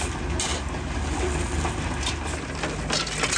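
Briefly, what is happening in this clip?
Nuffield 4/60 tractor's engine running steadily, turning a Teagle cement mixer drum.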